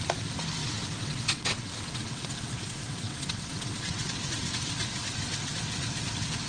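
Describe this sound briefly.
Hamburger steak patties sizzling steadily in a frying pan alongside sliced onions and red peppers, with a few sharp clicks scattered through.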